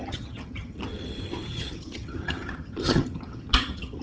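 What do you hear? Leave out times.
Close-up eating sounds of two people eating pork leg with dal and rice by hand: wet chewing, lip smacks and sucking with a steady run of small clicks. A few louder smacks stand out.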